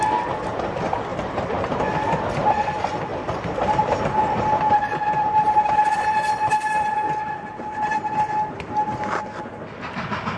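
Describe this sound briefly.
Narrow-gauge steam train rolling with a steady high squeal from its wheels.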